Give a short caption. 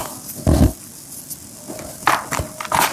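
Hands crushing and crumbling broken gym chalk reforms: irregular dry crunches and crumbles of chalk lumps and powder.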